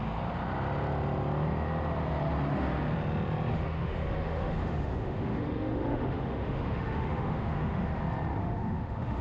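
Suzuki DR-Z400's single-cylinder four-stroke engine running while being ridden, its pitch rising and falling with the throttle, over steady wind noise.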